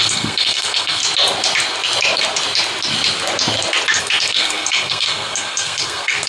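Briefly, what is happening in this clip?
Batter-coated onion rings deep-frying in hot oil in an aluminium kadai: a steady sizzle with dense, irregular crackling pops.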